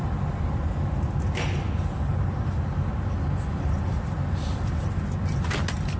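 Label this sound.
hand tool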